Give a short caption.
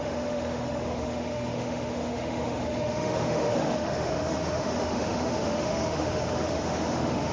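Light aircraft's piston engine and propeller running steadily, heard from inside the cockpit under the canopy, with rushing air noise.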